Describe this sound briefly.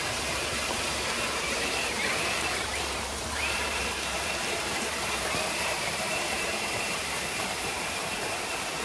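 Megalodon Storm amphibious RC truck driving through water: its electric motors whine steadily over the splashing of its wheels.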